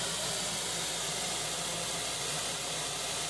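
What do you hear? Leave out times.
EcoJet concept car's helicopter-type gas turbine engine running, a steady rushing hiss with a thin high whine over it, as the car drives slowly.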